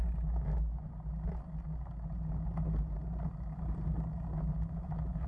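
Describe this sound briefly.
Steady low rumble of wind buffeting a Cycliq bike camera's microphone while riding a bicycle, with road noise and a few sharp clicks and rattles from the bike.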